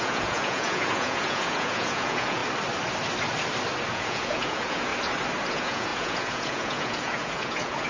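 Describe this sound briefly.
Heavy rain falling steadily, a dense even hiss with scattered sharp taps of nearby drops.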